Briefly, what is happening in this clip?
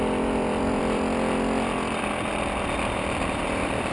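VéloSoleX moped's small single-cylinder two-stroke engine running under way, its note rising and falling several times with speed, over wind and road noise.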